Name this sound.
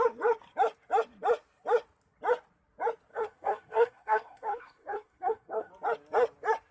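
dog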